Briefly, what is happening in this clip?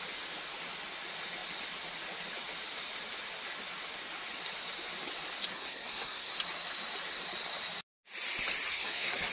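Night-time forest ambience: an even rush like a stream running, with a steady high-pitched insect drone that fades in and out.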